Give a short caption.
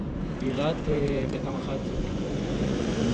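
A pickup truck drives past on the road close by.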